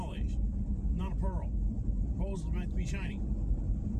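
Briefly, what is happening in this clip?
Steady low rumble of a car on the road, heard from inside the cabin.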